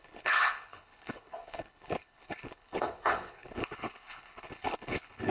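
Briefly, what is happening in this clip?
Metal cutlery striking a porcelain bowl.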